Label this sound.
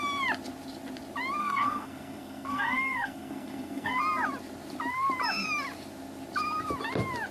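kitten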